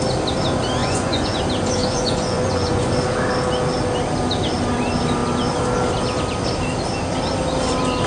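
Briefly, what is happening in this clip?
Outdoor ambience of birds chirping.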